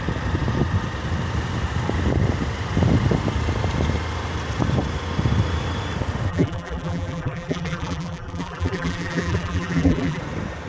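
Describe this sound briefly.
Steady, gusty rumble of travelling along a road in a vehicle, with wind on the microphone.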